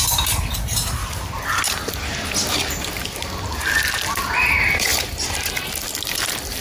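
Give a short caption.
A metal ladle clinks a few times against the steel soup pot and a ceramic bowl as soup is ladled out, over a low steady rumble.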